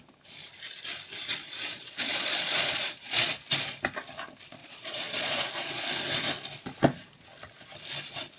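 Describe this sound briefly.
Clear plastic freezer bag crinkling and rustling in irregular bursts as handfuls of julienned bell pepper strips are scooped from a plastic bowl and packed into it.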